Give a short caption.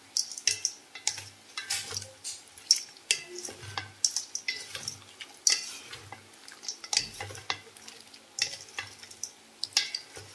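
Two wooden spatulas stirring and tossing juicy sliced green mango in a stainless steel bowl.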